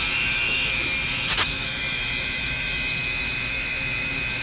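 Electric hair clippers running with a steady high buzz. About one and a half seconds in come two short, very loud, high-pitched blips.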